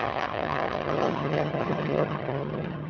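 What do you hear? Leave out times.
F-16 fighter jet flying a display pass, its jet engine noise loud and steady.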